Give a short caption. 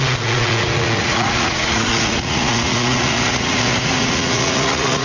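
KTM X-Bow's turbocharged four-cylinder engine on track, heard from the open cockpit over heavy wind rush.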